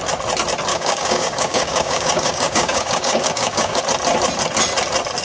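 Black domestic sewing machine stitching a seam that joins two pieces of cloth: a fast, even run of needle strokes that starts at once and stops about five seconds in.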